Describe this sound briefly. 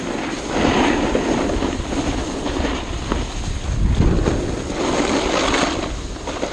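Wind rushing over the microphone of a camera carried downhill on skis.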